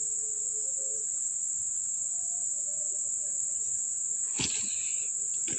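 Steady high-pitched drone of insects. Near the end a few brief rustles and soft knocks as someone moves through wet undergrowth.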